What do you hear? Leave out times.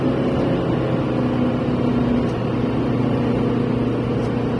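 Engine and road noise of a car driving on a highway, heard inside the cabin.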